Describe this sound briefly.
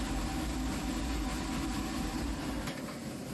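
Steam locomotive working hard, heard from inside the cab by its open firebox.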